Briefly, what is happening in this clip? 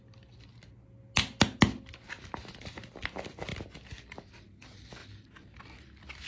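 Hands handling a large toy surprise egg: sharp taps and knocks on its shell, with crinkling and tearing of its printed wrapper as it is peeled open. The handling starts sparse.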